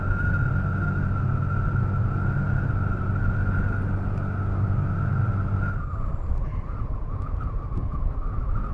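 Motorcycle engine running at a steady cruising speed with a steady high whine and road and wind rush. About six seconds in, the engine note drops and turns uneven.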